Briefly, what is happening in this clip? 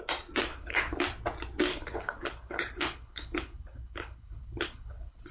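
Close-miked chewing of a chocolate-coated Magnum ice cream bar: the crisp chocolate shell cracking between the teeth, with many quick wet mouth clicks.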